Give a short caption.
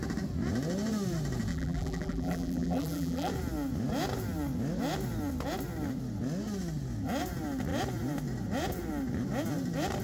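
BMW S1000RR inline-four sport bike with an Akrapovic GP exhaust being revved again and again while standing.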